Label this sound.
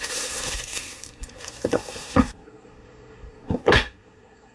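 plastic wrap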